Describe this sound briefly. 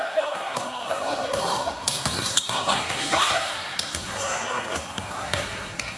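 Basketball game in a large gym: the ball bouncing on the wooden court again and again, with players calling out to each other, all ringing in the hall.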